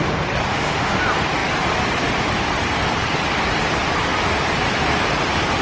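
Steady beach ambience: wind rumbling on the microphone over a wash of surf, with faint distant voices.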